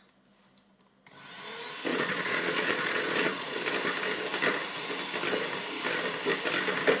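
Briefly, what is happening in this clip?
Electric hand mixer creaming butter and powdered sugar in a bowl.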